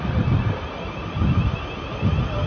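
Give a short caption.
South Western Railway Class 444 Desiro electric multiple unit drawing into the platform, with a steady electric whine over a low, uneven rumble.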